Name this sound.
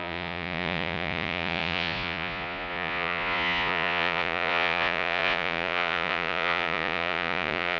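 train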